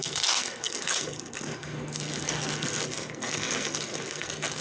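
Newspaper and plastic packing wrap crinkling and rustling as a bundle of rooted plant cuttings is handled and pulled out of it, with two louder crackles in the first second or so, then steady rustling.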